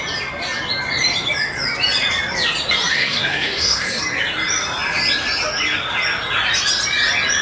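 White-rumped shama (murai batu) singing: a fast, unbroken stream of short rising and falling whistled and chirping notes.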